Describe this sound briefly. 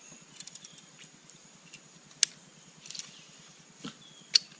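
Steady high-pitched insect drone from the riverside forest, with sharp clicks and knocks from a rod and baitcasting reel being handled in the boat, and three short, steady higher tones.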